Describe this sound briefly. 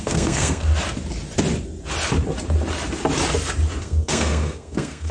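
Cardboard boxes being handled and opened on a steel workbench: flaps scraping and rustling, with a few sharp knocks as the boxes are moved and set down.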